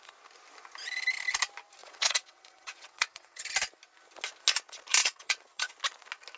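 Cordless drill driving pocket-hole screws into a melamine drawer box: a short run of the motor about half a second in and another near the end, each stopped as soon as the screw bites so the panel is not pushed out of line. Clicks and knocks of handling the drill and drawer fall in between.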